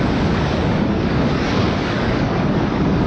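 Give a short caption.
Honda VTX cruiser riding at steady road speed: heavy wind rush on the microphone with the V-twin engine running underneath, steady throughout.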